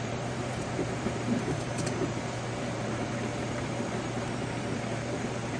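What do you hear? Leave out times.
Steady low hum under an even hiss, like a fan or air conditioner running.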